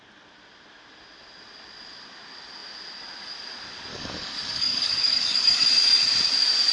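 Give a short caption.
Passenger train moving through a station, its wheels squealing on the rails.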